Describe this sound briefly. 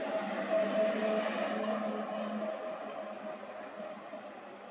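A motor vehicle's engine passing by.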